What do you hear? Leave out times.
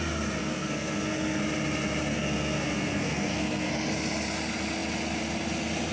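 AeroCruiser SA 1100 hovercraft's engine and fan running steadily.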